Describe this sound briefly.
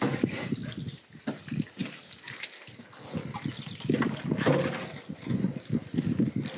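Water poured from a plastic watering can, splashing onto the outside of an upturned bathtub in several spells with short pauses between.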